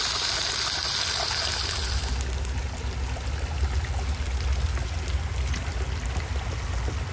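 Salmon fillet frying in hot oil in a cast-iron skillet: a steady, bright sizzle that cuts off abruptly about two and a half seconds in, leaving a quieter, lower noise with a few faint clicks.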